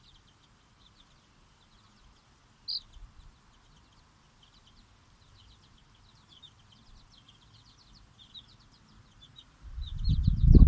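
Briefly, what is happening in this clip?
Bantam chicks cheeping softly in faint, quick high chirps, with a few longer downward peeps among them.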